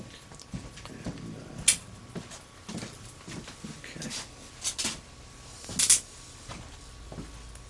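Plastic flex cuffs being handled at a man's wrists: scattered clicks and rustling, with three short sharp rasps about two, five and six seconds in.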